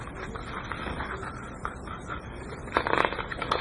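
A picture book being handled, its paper pages rustling faintly, with a short burst of paper crackles and clicks about three seconds in as the book is turned back and brought down.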